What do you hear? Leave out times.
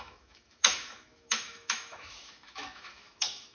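Clicks and taps from handling an LED video light panel with metal barn-door flaps while connecting its power cable.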